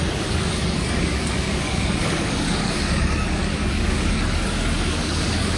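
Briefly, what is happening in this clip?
Heavy monsoon rain falling steadily onto a flooded road, mixed with the hiss of traffic.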